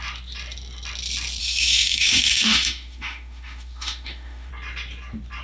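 X-Acto craft knife slicing through cured expanding-foam gap filler: a dry, crunchy scraping rasp about one and a half seconds in, ending in a couple of sharper scrapes around three seconds as the cut goes through, with faint small ticks of the blade and foam before and after.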